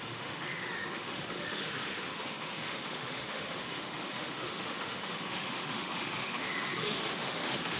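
A diesel bus engine idling steadily, with a few faint short chirps above it.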